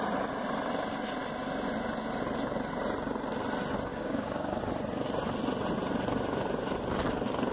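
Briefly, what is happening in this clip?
Helicopter running close by.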